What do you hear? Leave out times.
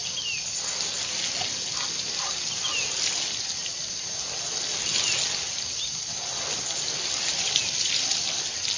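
Water poured from a metal watering can, splashing onto leaves and bare soil, over a steady high insect chirring.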